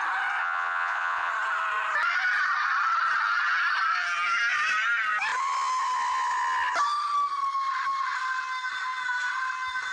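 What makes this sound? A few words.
screaming person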